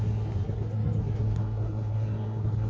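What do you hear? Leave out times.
Steady road noise of a vehicle driving at highway speed, heard from inside the cabin: a deep, even rumble of tyres and engine, with a couple of brief hissing swells as other vehicles pass.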